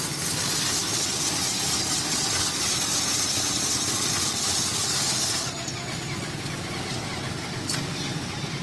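Hand-cranked cast-iron ice shaver grinding a block of ice into shaved ice: a steady coarse scraping hiss that stops about five and a half seconds in. A steady low hum runs underneath, and a couple of sharp clicks come later.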